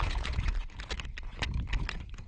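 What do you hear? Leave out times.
Water balloons rubbing and knocking against each other and against the camera at close range: irregular rubbery squeaks, clicks and thuds over a low handling rumble.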